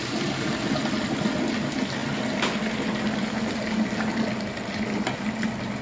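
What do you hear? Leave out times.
Hot pasta water pouring from a pot into a stainless-steel colander in a sink: a steady splashing rush.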